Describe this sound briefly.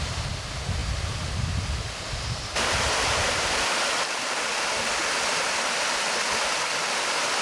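Water of a mountain stream and waterfall rushing over rocks in a steady, even rush.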